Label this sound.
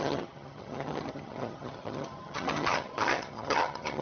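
hand tools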